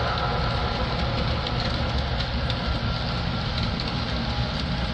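HO scale model locomotive's sound decoder playing a steady engine rumble through its small speaker, with faint light ticks scattered through it.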